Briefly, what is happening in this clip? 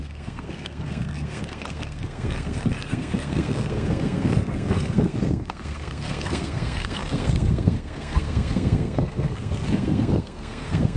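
Dog sled running over a snowy trail behind a husky team: the runners scrape and crunch on the snow while wind buffets the microphone in a low rumble.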